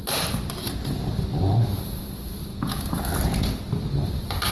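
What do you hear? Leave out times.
A toddler handling tennis balls and a tennis-ball can: a handful of scattered knocks and rattles, with soft low bumps in between.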